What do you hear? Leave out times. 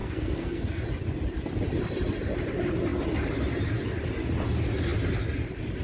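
Coal train's steel freight cars rolling past close by: a steady low rumble of wheels on rail, with occasional louder clacks as wheelsets cross rail joints.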